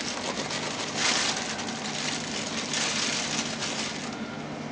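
Plastic bag of rye flour crinkling as it is handled, in several surges that stop about four seconds in.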